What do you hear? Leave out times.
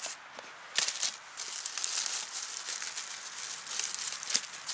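Dry leaf litter and twigs rustling and crackling under a hand digging mushrooms out of the forest floor, with irregular sharp snaps.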